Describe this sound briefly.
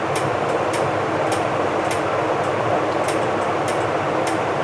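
Steady rushing background noise, like a running fan or air conditioner, with about a dozen faint, irregular light ticks.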